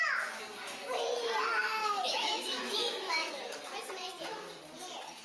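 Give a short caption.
Young children's voices chattering and calling out over one another, with a few high, sweeping cries standing out.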